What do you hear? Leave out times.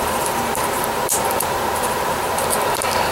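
Hard plastic parts of a Bakugan toy clicking as they are folded and pressed shut into its ball form: a few sharp, separate clicks over a faint steady hum.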